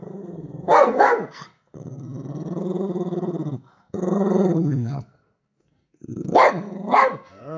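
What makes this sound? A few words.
dog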